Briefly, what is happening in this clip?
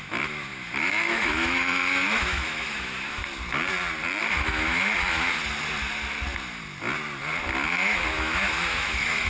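Motocross bike engine heard from a bike-mounted camera, revving hard and shifting up, pitch climbing and dropping again and again.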